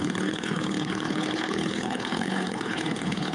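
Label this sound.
model airplane engine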